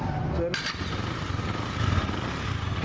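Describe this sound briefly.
KTM Duke motorcycle's single-cylinder engine running steadily.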